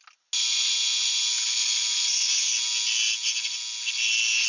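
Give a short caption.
Central Machinery 10x18 mini wood lathe running with a steady thin whine while a hand-held turning chisel cuts the spinning wooden spindle, a continuous hissing scrape of shavings.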